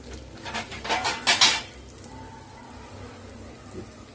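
Spiced eggplant slices frying in oil in a steel pan, a low steady sizzle with a short burst of louder crackling about a half to one and a half seconds in.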